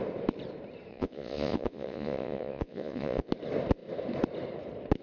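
Fireworks launching and bursting close by: about ten sharp bangs at irregular intervals over a continuous rushing hiss of rising shells.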